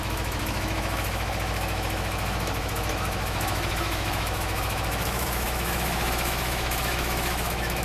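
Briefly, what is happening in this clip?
Older farm tractor's diesel engine running steadily under load while it pulls a tine cultivator through tilled soil, heard from inside the cab.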